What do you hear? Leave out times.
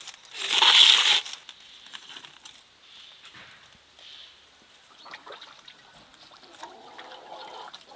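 The metal door of a brick oven being opened with two sharp knocks.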